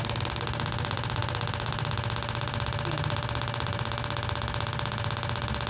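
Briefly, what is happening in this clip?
A KTM 1190 Adventure stick ignition coil firing a spark plug over and over on a test bench: a steady, fast, even buzzing crackle of sparks.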